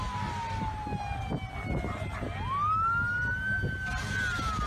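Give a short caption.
Emergency vehicle siren wailing in slow cycles.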